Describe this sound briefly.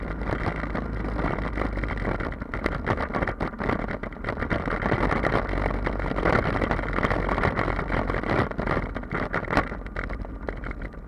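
Royal Enfield Himalayan's single-cylinder engine running steadily at cruising speed through an Akrapovic aftermarket exhaust with the dB killer removed, mixed with wind rushing over the microphone.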